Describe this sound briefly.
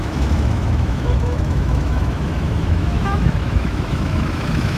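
Road traffic heard from a taxi on a busy street: a steady low engine rumble under an even wash of traffic noise, with voices in the background.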